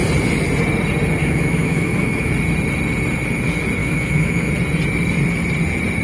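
Steady night ambience: a low rumble of distant highway traffic under a steady high-pitched drone, with a faint low hum from a passing vehicle in the middle.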